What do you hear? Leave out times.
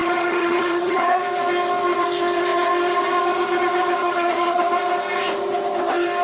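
Pressure washer running with a steady high whine, its wand jet hissing loudly as it blasts water onto the bare steel of a stripped truck cab.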